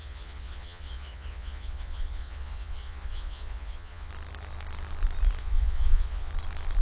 This sound was pop up from the cables of electricity.
Αποκεντρωμένη Διοίκηση Ηπείρου - Δυτικής Μακεδονίας, Ελλάς, 9 June